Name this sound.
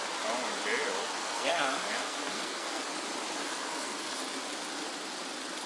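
model engine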